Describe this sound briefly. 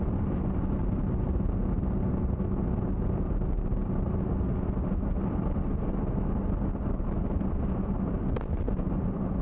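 A vehicle driving along at a steady speed, heard from inside the cab: a constant low rumble of engine and road noise.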